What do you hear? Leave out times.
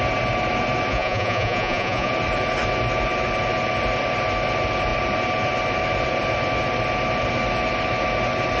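FDM 3D printer running mid-print, its cooling fans giving a steady whirring hiss with a few constant whining tones over it.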